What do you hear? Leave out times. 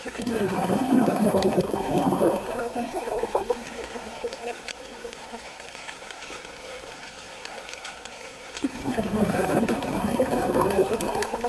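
Scuba diver's exhaled bubbles gurgling out of the regulator, heard underwater through the camera housing.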